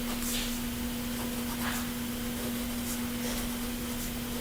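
A faint, steady low hum on one pitch, with a few soft scratches of an ink pen drawing on paper.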